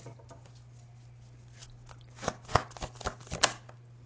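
A tarot deck being shuffled by hand: a quick run of crisp card snaps and slaps in the second half, over a steady low hum.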